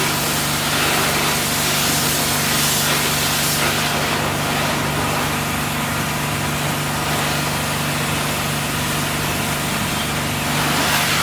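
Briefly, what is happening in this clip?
Pressure washer running with a steady motor hum, its water jet hissing onto a car's soapy body in spells.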